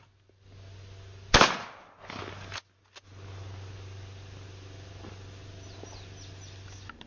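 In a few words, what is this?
shotgun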